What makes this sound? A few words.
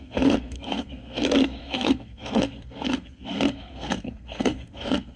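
chewing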